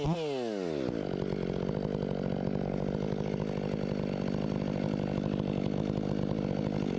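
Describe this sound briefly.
Ported Stihl 500i chainsaw, a fuel-injected engine, revved hard several times in quick succession.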